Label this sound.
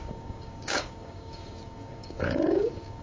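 cat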